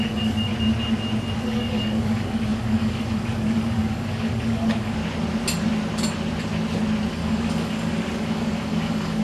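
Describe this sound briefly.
Steady low hum of commercial kitchen equipment.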